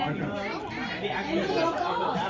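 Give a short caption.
Many people talking at once: overlapping chatter of a room full of party guests.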